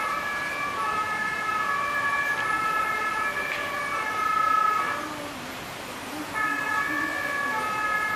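Two-tone fire-engine siren from a model fire truck, stepping back and forth between a high and a low note. It breaks off about five seconds in and starts up again a second and a half later.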